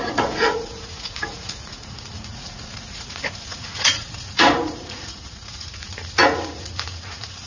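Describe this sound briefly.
Metal spatulas striking and scraping the steel plate of a Blackstone flat-top griddle while folding a stuffed quesadilla into a roll: about five sharp ringing clanks, scattered over a faint steady sizzle of food frying.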